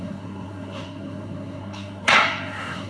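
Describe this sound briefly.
A boiled egg being cut on a plastic cutting board with a metal wire egg slicer.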